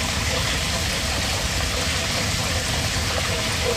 Berkeley - stream /2/ above the Woodbridge trail running into a Strawberry creek - Berkeley - stream above the Woodbridge trail running into a Strawberry creek
stream narrowed into a tube underneath a trail.. I threw small stones in it to hear a sound of them rolling down the tube